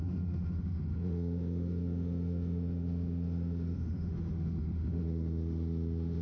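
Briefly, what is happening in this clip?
A motor vehicle's engine running on the road under a steady low rumble.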